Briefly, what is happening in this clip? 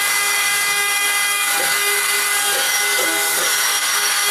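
Homemade CNC router's spindle running steadily with a high whine while a small end mill cuts 10 mm AlCuMg1 aluminium plate. Lower tones underneath briefly waver in pitch several times.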